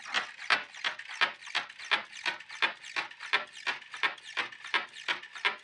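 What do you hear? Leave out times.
Homemade insect robot walking on two servo motors.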